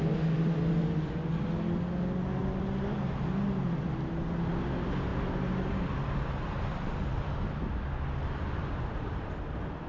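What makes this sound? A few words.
car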